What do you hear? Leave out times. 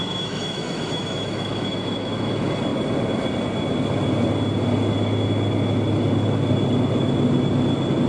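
DB class 218 diesel-hydraulic locomotive pulling out under power: its V12 diesel drones steadily.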